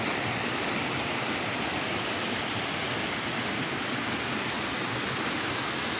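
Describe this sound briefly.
Rocky mountain stream pouring over boulders in small cascades: a steady, unbroken rush of water.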